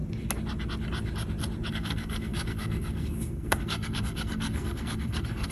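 A scratch-off lottery ticket being scratched: quick, faint, repeated scraping strokes rubbing the coating off the play spots.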